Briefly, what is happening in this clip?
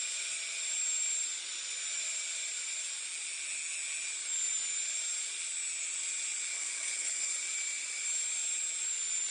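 Power grinder grinding a bolt into the pointed tip and cutting edges of a woodworking drill bit: a continuous high whine over a steady hiss, the tone wavering slightly as the metal is pressed to it.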